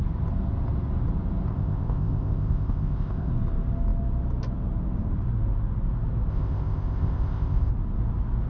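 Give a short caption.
Inside the cabin of a 2023 Citroën C5 Aircross cruising at about 100 km/h: a steady low rumble of tyre, road and wind noise with a faint drone from its 1.2-litre three-cylinder petrol engine.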